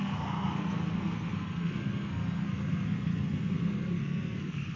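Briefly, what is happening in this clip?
Road traffic crossing a railway level crossing: cars, a small box truck and motorcycles running past, a steady low engine hum under a wash of traffic noise.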